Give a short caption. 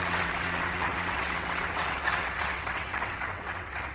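Audience applauding.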